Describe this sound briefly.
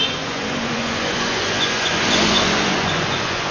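Street traffic passing.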